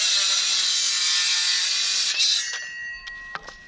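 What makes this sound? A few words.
power saw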